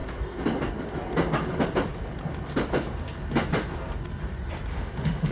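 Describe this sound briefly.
Running sound of a JR East E129 series electric train: a steady low rumble of wheels on rail, with repeated clicks and knocks as the wheels pass rail joints.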